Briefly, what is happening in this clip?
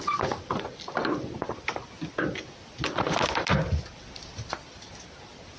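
A cat and a fox scuffling on a wooden board: scattered knocks and paw scrabbling.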